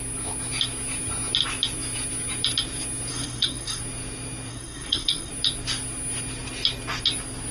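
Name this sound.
Geiger counter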